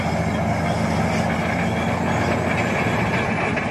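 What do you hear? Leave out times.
SHANTUI SD22 crawler bulldozer's diesel engine running steadily under load as it pushes soil, with a few sharp clanks.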